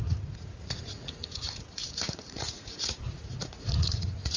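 Blue painter's tape handled close up as strips are torn and pressed into place: faint tearing and crinkling with scattered small ticks, a little louder near the end.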